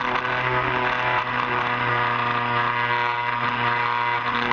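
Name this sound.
RC airplane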